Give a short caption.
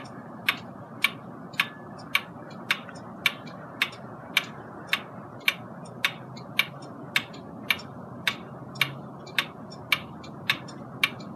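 Chinese pendulum wall clock (8-day or 31-day movement) ticking with a steady, even beat.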